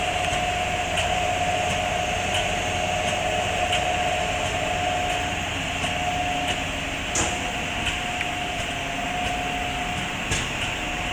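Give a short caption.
PCB assembly machinery running, with a board conveyor moving circuit boards.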